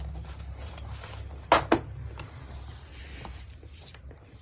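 Paper and cardstock strips being handled and slid across a cutting mat, with soft rustling and two sharp taps close together just under two seconds in.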